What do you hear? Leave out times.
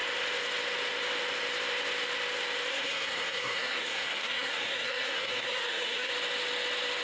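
Kubota B3030 compact tractor running with its front-mounted snowblower engaged and throwing snow: a loud, steady mechanical drone with a constant whine.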